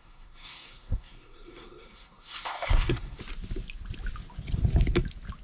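Crickets trilling steadily in the background, with a sharp knock about a second in, then a run of low thumps and rustling from about halfway through, loudest twice near three and five seconds.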